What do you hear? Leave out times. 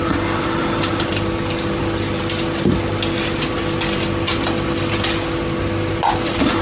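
Silicone mould being flexed and peeled back by gloved hands to release solid massage bars: scattered soft clicks and taps.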